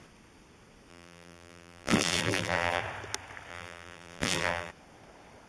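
Rifle fire from a .22-250 Savage Model 110 into a row of water-filled bottles: a sharp bang a little over one and a half seconds in, followed by a spattering, clattering tail, then a second sharp bang a couple of seconds later.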